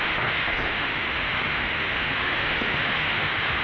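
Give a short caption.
Steady radio static hiss on a 1962 Mercury capsule communications recording, with a few faint clicks.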